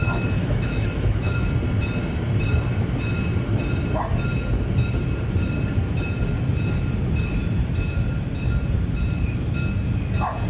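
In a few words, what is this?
steam train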